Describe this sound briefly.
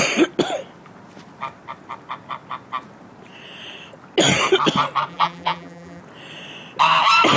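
A domestic goose honking loudly in reply to a person's fake coughs, in three bouts, with a run of quick soft clicking notes between the first two.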